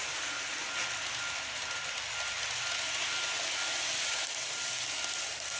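N-gauge model train, a KATO 185 series, running on model track: a steady rolling whirr of wheels on rail that swells as it comes close, with quick sharp clicks over the rail joints from about four and a half seconds in.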